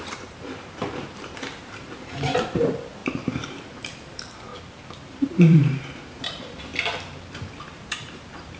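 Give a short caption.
Metal spoon clicking and scraping against a glass bowl, with soft chewing and sipping of chicken noodle soup close to the microphone.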